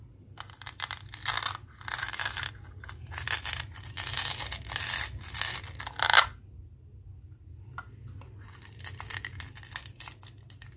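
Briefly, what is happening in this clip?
Plastic toy fruit pieces being pulled apart and handled, making several bursts of rasping, tearing-like sound.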